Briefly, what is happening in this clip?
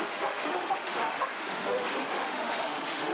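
Ivatt Class 2 2-6-0 steam locomotive running past slowly and close by: a steady rush of steam and running noise.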